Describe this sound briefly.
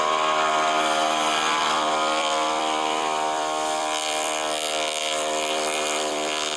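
A de Havilland DHC-2 Beaver floatplane's radial piston engine and propeller, a steady, even drone with a hiss over it.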